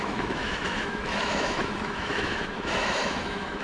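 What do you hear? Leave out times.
Riding an e-bike, filmed on a GoPro: a steady rumble of tyres and wind on the microphone.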